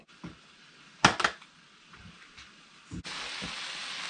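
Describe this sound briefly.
A few knocks and clatters of cookware.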